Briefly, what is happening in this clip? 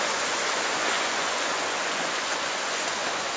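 Ocean surf washing in over a rocky shoreline: a continuous hiss of breaking waves and foam.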